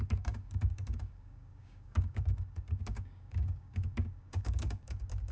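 Typing on a computer keyboard: rapid keystroke clicks in bursts, with a pause of about a second between one and two seconds in before the typing resumes.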